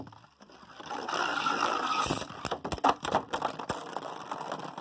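3D-printed Beyblade spinning tops launched into a plastic stadium, whirring as they spin and scrape across the floor, then clashing with a run of sharp clacks a few seconds in as one top bursts apart.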